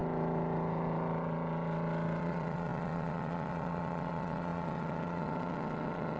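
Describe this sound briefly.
Detroit Diesel 6-71 two-stroke diesel in a Ford L9000 truck, running steadily under load as it pulls up a grade, heard from inside the cab.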